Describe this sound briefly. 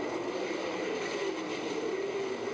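Sprint-car racing engines running hard in a pack at speed.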